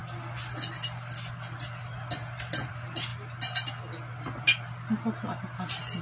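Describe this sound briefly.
Eating at a table: scattered clicks and taps of forks and spoons on plates, with chewing, over a steady low hum.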